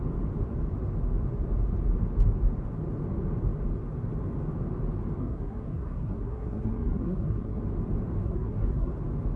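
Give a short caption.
Low, steady road and engine rumble inside the cabin of a 2023 Suzuki Swift with a 1.2-litre petrol hybrid engine, driving.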